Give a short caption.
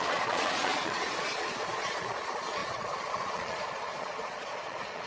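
A short, loud horn blast from a WDG4D diesel locomotive as it reaches the camera.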